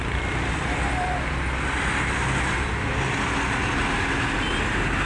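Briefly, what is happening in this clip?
Roadside traffic with a heavy truck's diesel engine running as it moves slowly past.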